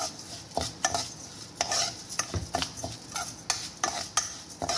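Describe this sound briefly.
Metal spoon stirring dry orzo in a non-stick pot: irregular scrapes and clinks of the spoon against the pot.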